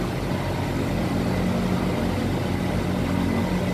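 Steady low hum of a running machine, even and unchanging.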